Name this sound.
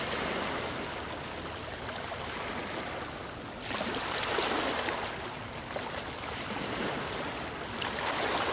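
ocean waves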